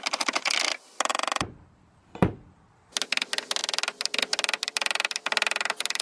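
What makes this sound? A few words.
cordless drill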